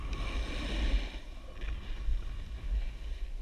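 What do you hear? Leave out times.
Wind buffeting an action camera's microphone as the wearer slides down a groomed ski slope, a steady low rumble, with the hiss and scrape of edges on packed snow swelling and fading.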